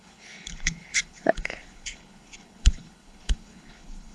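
Scattered light clicks and taps, with two dull thumps about three and three and a half seconds in, and a single short spoken "look" near the middle.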